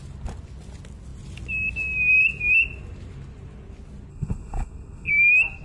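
Young common iora whistling: a long, slightly rising whistle broken in two near the middle, and a shorter rising whistle near the end.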